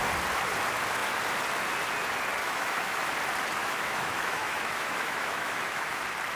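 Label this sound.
applause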